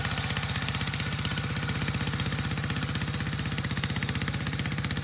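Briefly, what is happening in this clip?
Kuliglig hand tractor's single-cylinder diesel engine running steadily under load as its iron cage wheels drive through a flooded rice paddy.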